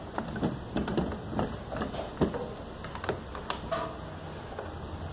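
Irregular light wooden taps and clicks as small wooden jig pieces are handled and set against a workbench, dying away about four seconds in.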